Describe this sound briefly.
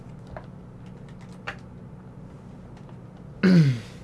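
A few faint clicks.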